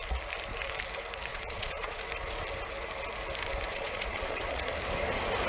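Electric commuter train approaching along the track, growing louder toward the end, with strong wind buffeting the microphone.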